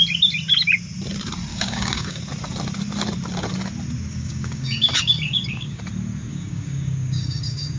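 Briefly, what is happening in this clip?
Sooty-headed bulbuls calling while a wild bird fights a tethered decoy bulbul on the ground: scattered short chirps.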